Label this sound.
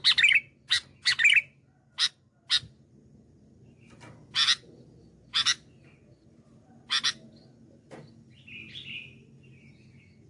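bulbul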